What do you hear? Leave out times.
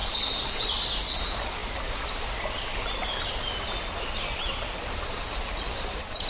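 Birds chirping in woodland: short, scattered high calls from several birds over a soft, steady background hiss.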